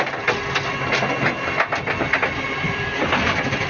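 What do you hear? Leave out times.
Side-loader garbage truck's automated arm lifting a wheelie bin of food and garden organics, emptying it into the hopper and setting it back down.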